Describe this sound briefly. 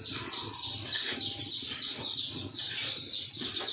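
Small birds chirping.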